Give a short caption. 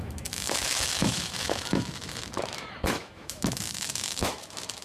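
Fireworks going off.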